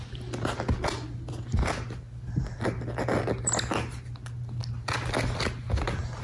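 White-faced capuchin biting and clawing at a fuzzy slipper with a glittery sole: irregular scratchy crunches and sharp clicks, over a steady low hum.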